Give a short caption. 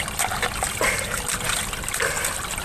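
Wet mud squelching and muddy water splashing as bare hands and a hoe dig into a waterlogged ditch, in irregular slaps and scrapes, with a few brief dropouts.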